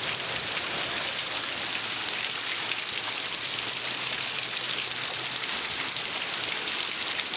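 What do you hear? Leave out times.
Heavy thunderstorm downpour: rain pouring down steadily and hard, an even, unbroken hiss of rain on a roof and concrete.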